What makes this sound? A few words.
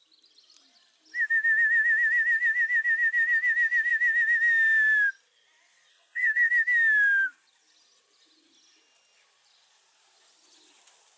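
whistle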